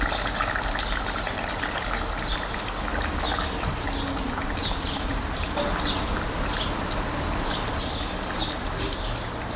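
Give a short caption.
Thick fish curry gravy simmering in a clay pot, small bubbles popping steadily.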